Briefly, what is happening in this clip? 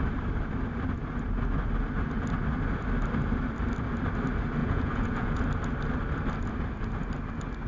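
Motorcycle engine running steadily at cruising speed under a constant rush of wind and road noise on the rider's camera.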